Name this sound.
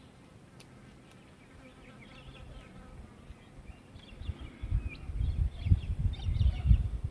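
wind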